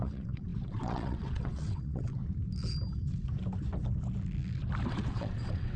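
Water lapping against the hull of a small anchored boat, with scattered light clicks and knocks.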